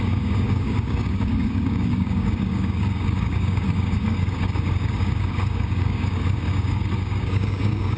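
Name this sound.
race car engine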